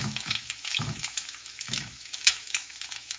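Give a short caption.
Egg frying in oil in a nonstick pan, a steady sizzle with irregular sharp crackles and pops.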